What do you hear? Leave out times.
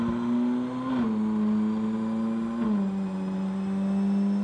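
Ferrari 458 Italia's 4.5-litre V8 with an aftermarket exhaust running on a chassis dyno.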